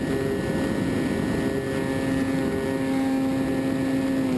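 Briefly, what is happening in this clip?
Extra 260 aerobatic plane's propeller engine running steadily under wind rush, filmed from on board.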